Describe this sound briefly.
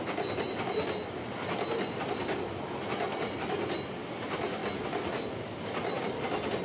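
A long train of empty narrow-gauge grain hopper wagons rolling past close by. Steel wheels on the rails make a steady rumble with a regular rhythmic clatter, and there are brief high squeals a few times.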